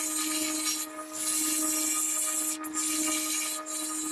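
Stick (SMAW) welding arc crackling and sizzling steadily on a steel pipe joint, breaking off briefly about three times, over a steady low hum.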